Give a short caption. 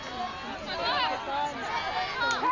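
Several high voices shouting and calling over one another on a lacrosse field.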